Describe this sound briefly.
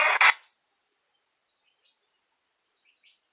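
Spirit-box app playing through a smartphone speaker.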